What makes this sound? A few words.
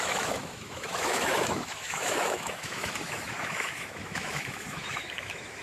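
wind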